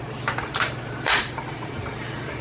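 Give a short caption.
Sharp plastic clicks and snaps as a small Winsor & Newton Cotman watercolor set's plastic case is opened and its parts handled. There are about five separate clicks.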